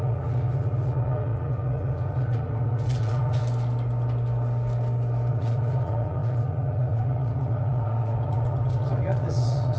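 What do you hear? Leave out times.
Steady low room hum from machinery running.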